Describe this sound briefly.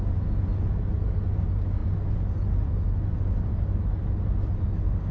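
Scania 530S truck's V8 diesel engine running steadily under way, a constant low drone.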